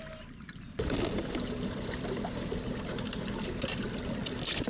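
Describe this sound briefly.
Pedal drive of an Old Town PDL kayak whirring with a steady hum as the kayak is pedalled along, over water noise and scattered clicks and knocks.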